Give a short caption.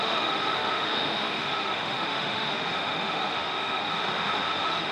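F-35 Lightning II's F135 turbofan idling, left running while the jet is refueled in a hot pit: a steady, loud rush with an even high-pitched whine over it.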